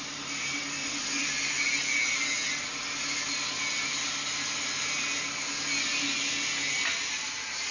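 Automatic wood-turning lathe running and cutting a spinning wooden handle: a steady whirring hum with the hiss of the cutters shaving the wood. About six and a half seconds in there is one sharp click, after which the lower hum stops.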